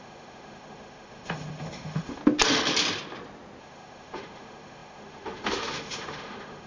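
Wooden-framed wire pet gate knocking and rattling as a toy poodle jumps up against it. A few light clicks lead into a sharp knock and rattle about two and a half seconds in, then a second, shorter rattle about five and a half seconds in.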